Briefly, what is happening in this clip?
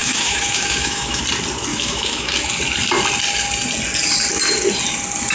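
Chicken pieces sizzling in a nonstick electric skillet, a steady high hiss with a thin steady tone beneath. A few sharp clicks of a utensil against the pan.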